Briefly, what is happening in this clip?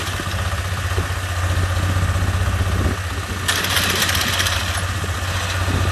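Small farm tractor's engine running steadily while driving a PTO post-hole auger that is lifted clear of the ground.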